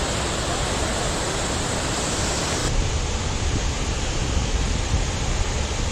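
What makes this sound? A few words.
waterfall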